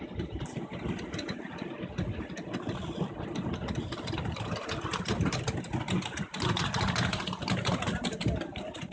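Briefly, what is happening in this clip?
Miniature railway train under way, heard from the carriages.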